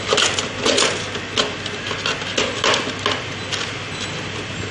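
Light clicks and taps of small parts being handled and fitted by hand into a projector's light-cone assembly, as the Fresnel lens is slotted in beside the light cone. There are about ten sharp clicks, most of them in the first three and a half seconds.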